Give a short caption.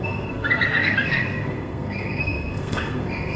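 Several juvenile bulbuls calling in a cage: short, repeated chirps.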